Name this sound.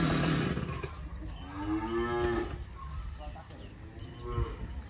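cow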